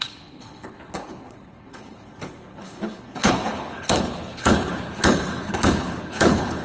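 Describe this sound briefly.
Slide-hammer dent puller hooked onto rings welded to a dented steel panel, its sliding weight knocking against the stop to pull the dent out.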